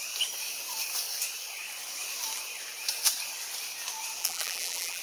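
Outdoor woodland ambience: a steady high hiss with scattered short chirps and a few sharp clicks, two of them close together a little past the middle.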